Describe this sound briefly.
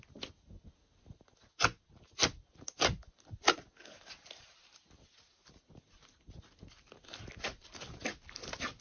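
Glossy slime being stretched, folded and pressed by hand, giving off irregular sticky clicks and pops with soft crackling between them.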